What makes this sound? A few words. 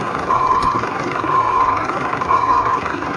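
reversing alarm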